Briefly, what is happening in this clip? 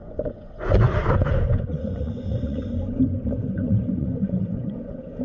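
Underwater breathing of a diver on a regulator: a steady low rumble and faint hum, broken a few times by loud rushing bursts of exhaled bubbles.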